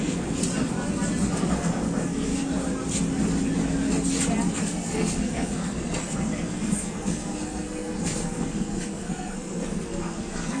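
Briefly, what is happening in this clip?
Steady running noise inside the cabin of a moving electric suburban train, with a faint drawn-out hum that slides slowly in pitch and scattered clicks from the running gear.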